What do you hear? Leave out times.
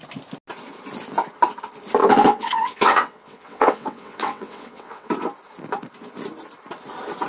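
Chopped food tumbling into a large mixing bowl, with small plates clattering and scraping against the bowl as powders are tipped in.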